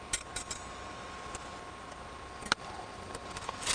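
Engine oil dipstick being handled at the engine: a few light metallic clicks and taps, another click later and a short rustle near the end, over a faint steady hum.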